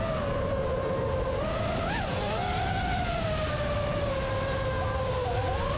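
FPV racing drone's motors and propellers whining, the pitch wavering up and down with the throttle and briefly spiking about two seconds in, over a steady low rumble.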